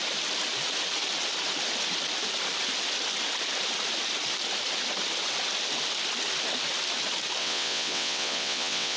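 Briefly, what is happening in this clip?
Shallow, fast river water rushing steadily over stones and around a stone wall.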